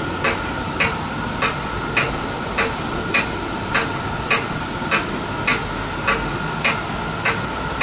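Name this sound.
ticking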